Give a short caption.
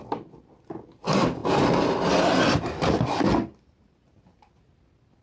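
Cardboard toy box being handled and opened: rubbing and scraping of cardboard on cardboard.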